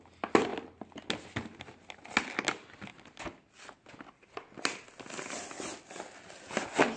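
A toy's clear plastic blister pack and cardboard backing crinkling and tearing as they are pulled apart by hand, in a run of irregular crackles and rustles.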